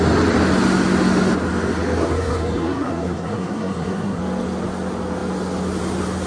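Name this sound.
skid steer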